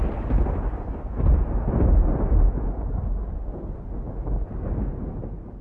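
A deep, rolling rumble like thunder that swells a few times and slowly dies away, its hiss fading until mostly a low rumble is left near the end.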